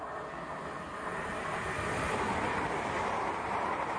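London Midland Class 350 Desiro electric multiple unit running through the station at speed. A rush of wheel-on-rail and air noise swells over the first two seconds and stays loud as the carriages pass.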